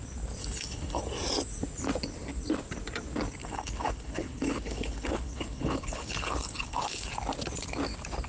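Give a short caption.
Close-up chewing of spicy chicken feet and raw green vegetables.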